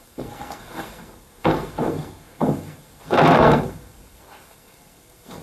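A sheet of half-inch plywood being handled and laid onto a wooden stud wall frame: a few light knocks and bumps, then one loud thud a little under three and a half seconds in as the sheet drops flat onto the frame.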